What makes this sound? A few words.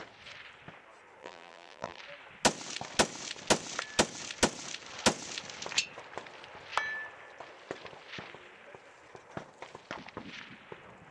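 gunshots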